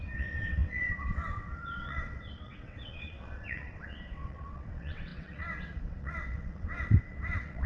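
Several birds calling together: short, clear whistled notes overlapping in the first half, then a run of harsh calls repeated about twice a second in the second half, over a low background rumble.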